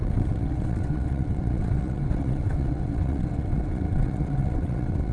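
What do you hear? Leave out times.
Boeing 777-300ER's GE90 jet engines heard from inside the cabin as the aircraft rolls on the runway.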